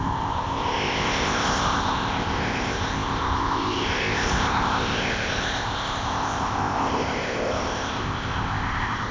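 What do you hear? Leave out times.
Road traffic: cars driving past one after another, tyre noise and engine hum swelling and fading.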